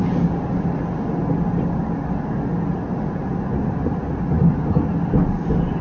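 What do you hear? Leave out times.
Inside a Korail Nuriro passenger train rolling in to a station: a steady low rumble and hum from the running gear.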